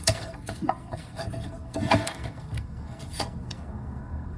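Plastic radio dash-kit frame and mounting brackets being handled on a workbench: light rubbing and scraping with a few sharp clicks and knocks, the clearest a fraction of a second in, about two seconds in and near three and a half seconds.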